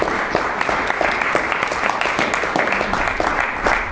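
A small group applauding, clapping steadily, with individual claps standing out.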